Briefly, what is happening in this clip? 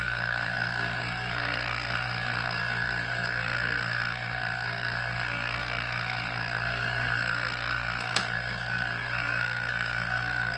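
Vacuum test machine's pump running steadily, a hum with a hiss.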